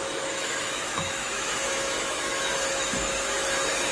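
Bissell CrossWave multi-surface wet-dry vacuum running in hard-floor mode as it is pushed across the floor: an even whir with a steady whining tone in it.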